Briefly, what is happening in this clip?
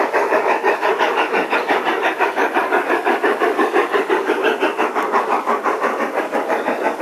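Large-scale garden model steam locomotive chuffing steadily as it runs, a rapid, even beat of chuffs with a steam hiss.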